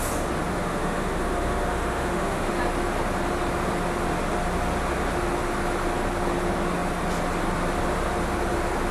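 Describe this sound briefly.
Inside a moving MBTA Green Line light-rail car: a steady rolling rumble with an even, fixed-pitch electric hum running under it, and a few faint clicks.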